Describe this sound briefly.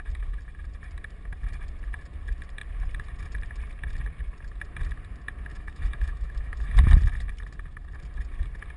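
Mountain bike descending a rough dirt and rock trail, heard from a helmet camera: a steady rumble of wind on the microphone and tyres over the ground.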